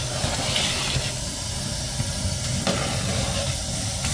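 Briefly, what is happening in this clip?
Gas burner running with a steady hiss under a large steel pot while a slotted metal spoon stirs the liquid, with a few sharp clicks of the spoon against the pot.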